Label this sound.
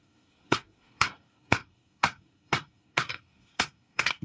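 hammer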